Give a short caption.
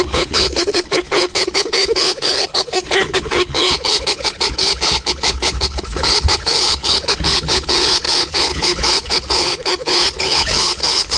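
Hamster noises.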